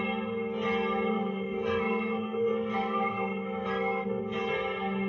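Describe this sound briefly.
Church bells pealing.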